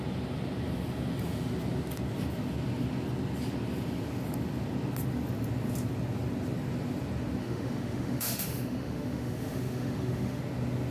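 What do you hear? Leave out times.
Sydney suburban electric train running noise heard from inside the carriage, a steady low rumble with a few clicks and knocks, as it comes into a station.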